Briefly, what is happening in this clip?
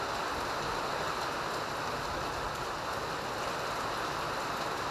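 Rain falling steadily: an even, unbroken hiss that holds the same level throughout.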